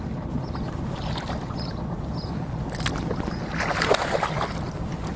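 Wind rumbling on the microphone, with a hooked fish splashing and thrashing at the water's surface beside the kayak, loudest about three to four and a half seconds in.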